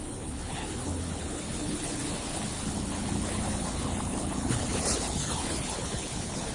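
Floodwater rushing and splashing around a motor scooter as it drives through, its engine running underneath the steady wash of water.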